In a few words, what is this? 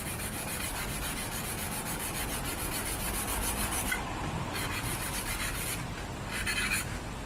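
charcoal drawing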